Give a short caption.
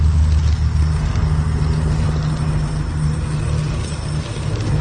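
1/8-scale RC rock crawler's Flash Hobby 1100KV brushless motor and geared drivetrain humming as it crawls.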